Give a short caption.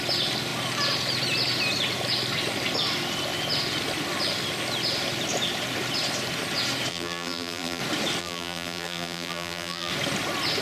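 Outdoor ambience of an animal calling.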